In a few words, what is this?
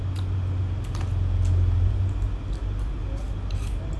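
computer mouse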